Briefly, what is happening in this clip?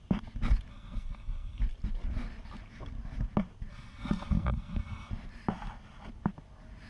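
A plastic kayak being paddled: scattered sharp knocks and scrapes against the hull.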